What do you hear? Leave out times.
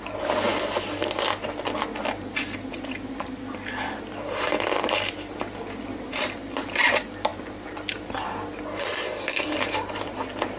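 Close-up mukbang eating sounds of raw blue swimming crab marinated in fish sauce: wet sucking and smacking as the meat is pulled from the shell with the mouth, with irregular sharp clicks and cracks of shell.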